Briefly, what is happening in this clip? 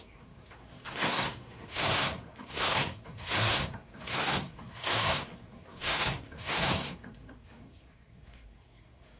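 Hand knitting machine being worked: short sliding, rattling strokes of its carriage and needle bed. A few come singly.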